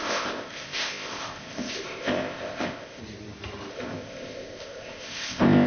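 Plastic bin liner rustling and a small plastic bin being handled, with several light knocks and a louder thump near the end.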